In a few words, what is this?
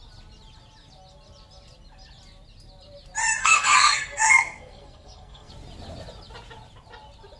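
rooster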